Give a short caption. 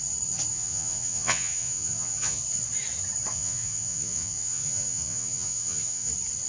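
Steady high-pitched drone of insects in the trees.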